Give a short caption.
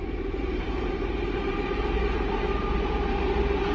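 A train approaching, growing steadily louder, with a steady droning hum.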